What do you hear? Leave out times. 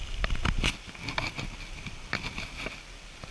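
Bicycle riding along a trail, heard from the handlebars: a low rumble of tyres and wind on the microphone, with scattered clicks and knocks from the bike rattling over bumps.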